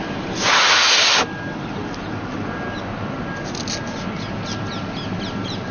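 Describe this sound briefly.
Grass-blade whistle blown between cupped thumbs.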